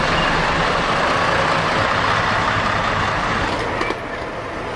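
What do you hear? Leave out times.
Tokai Bus city route bus's diesel engine idling at a stop.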